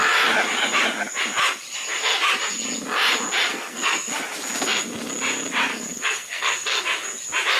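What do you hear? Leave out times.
Hoatzin calling.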